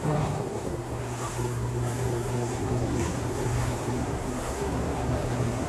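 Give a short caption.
1972 Otis traction elevator car in motion, heard from inside the cab.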